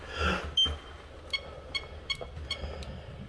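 A run of about six small, bright metallic clinks over a second and a half, the keys left hanging in the door's lever-handle lock swinging and tapping against the metal hardware as the door opens.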